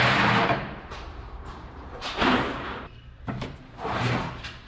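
Rubber floor mats being handled and laid on a concrete floor: several separate bursts of scuffing and flapping, the loudest right at the start.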